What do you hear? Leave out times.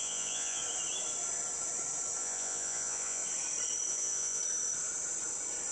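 Rainforest insect chorus: a steady, high-pitched shrill drone, with fainter repeated chirping calls coming and going.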